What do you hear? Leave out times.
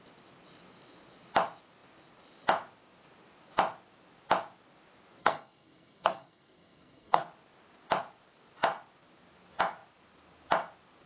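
Light metallic taps of a small hammer striking a steel engraving punch into a silver plate bedded in black pitch.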